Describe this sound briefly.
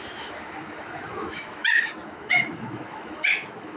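Pugs barking in a scuffle.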